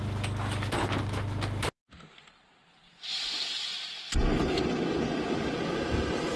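A steady low hum with a few sharp clicks, then after a brief silence a backpacking canister stove's gas hissing while a lighter is held to it. It lights with a sharp pop about two-thirds of the way in, and the burner then runs steadily.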